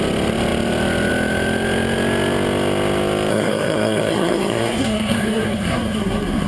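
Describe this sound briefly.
Small motorcycle engine under way, heard from onboard.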